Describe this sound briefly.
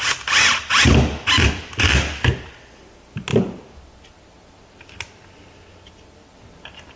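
Cordless drill-driver tightening screws into a pruning shear's metal head.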